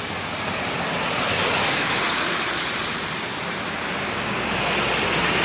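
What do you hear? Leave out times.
Heavy road traffic passing close: trucks, a bus and motorcycles going by one after another.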